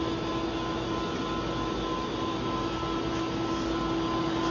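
Steady mechanical hum with a constant tone, like ventilation or machinery running in a workshop.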